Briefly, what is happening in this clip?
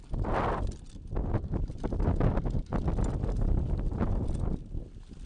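Mountain bike rolling fast down a rough grassy trail: tyre rumble and rattling of the bike over bumps, under heavy wind noise on the camera microphone that surges and drops several times.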